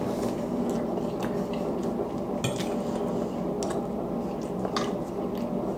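Metal fork clinking and scraping on a plate while cutting French toast, with chewing, over a steady low hum. The clicks are scattered and light; the sharpest comes about two and a half seconds in.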